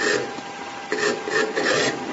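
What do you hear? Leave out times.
Flat carpenter's pencil drawing on a wooden board: short scratchy strokes of the lead across the grain, coming in quick irregular runs.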